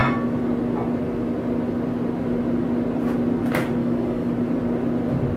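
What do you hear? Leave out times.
Dishes being handled and set down: scattered clicks and knocks.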